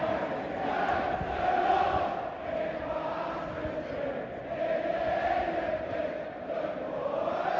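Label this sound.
crowd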